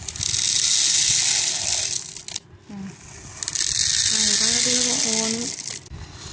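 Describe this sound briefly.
Small beads poured from plastic bags into the compartments of a clear plastic organizer box, rattling as they spill onto the plastic and onto each other.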